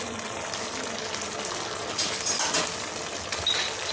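Thick milk-and-cornflour sauce bubbling and sizzling in a nonstick frying pan, with a few sharp pops about two and a half and three and a half seconds in.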